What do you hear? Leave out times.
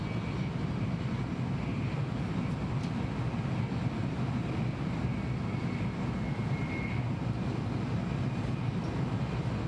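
Shinkansen bullet train running at speed, heard from inside the passenger car: a steady low rumble with a faint high tone above it.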